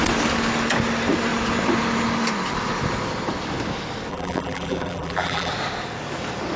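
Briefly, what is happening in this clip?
A person climbing the steps into a parked tool truck over a steady background rumble.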